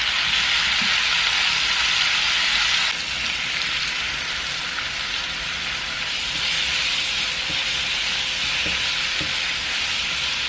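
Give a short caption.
Thin-sliced beef brisket and diced vegetables sizzling in hot oil in a pot, stirred and turned with a utensil that gives a few light taps. The sizzle jumps louder and quieter in abrupt steps several times.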